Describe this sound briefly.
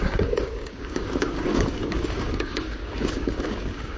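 Riding noise from a bicycle on a rough surface: a steady low rumble from the tyres with frequent clicks and rattles.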